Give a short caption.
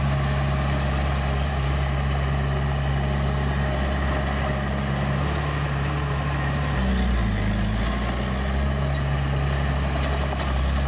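Heavy construction machinery's diesel engine running steadily with a low hum.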